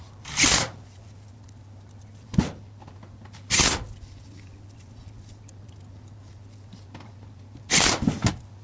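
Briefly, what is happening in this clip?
About five short knocks and scrapes, one of them a quick double.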